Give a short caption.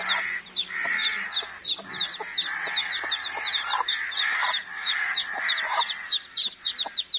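Domestic chicks peeping rapidly and without pause, with a hen clucking in clusters of calls over them.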